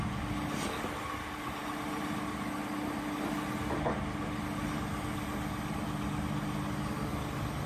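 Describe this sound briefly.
2021 Cat 349 hydraulic excavator's diesel engine running while its hydraulics work the boom and bucket.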